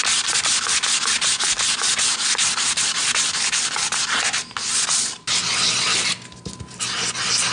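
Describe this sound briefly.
Sandpaper rubbed quickly back and forth along a bare wooden sickle handle, a steady run of rapid hand-sanding strokes.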